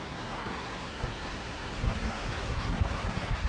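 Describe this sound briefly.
Heavy wind rush on the microphone of a camera mounted on a motorcycle at speed, drowning out any engine note.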